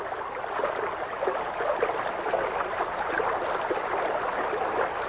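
Soft, steady underwater water ambience, a low gurgling wash without any tune or voice.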